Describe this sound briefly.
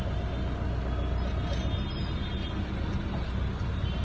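Steady low rumble of a vehicle driving in city traffic.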